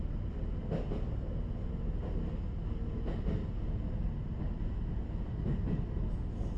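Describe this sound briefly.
Cabin sound inside a KiHa E120 diesel railcar under way: steady engine and wheel-on-rail running noise.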